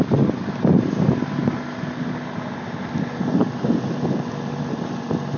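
Motorboat engine running with water rushing along the hull, and wind buffeting the microphone in gusts, strongest in the first second or two, settling into a steady hum.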